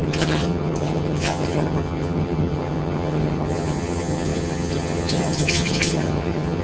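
Kitchen tap running for a couple of seconds in the second half as carrots are rinsed under it, with a few short knocks and clatters of handling.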